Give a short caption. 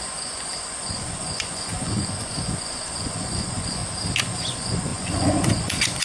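Metallic clicks of a Zastava M57 pistol's slide being fitted back onto its frame.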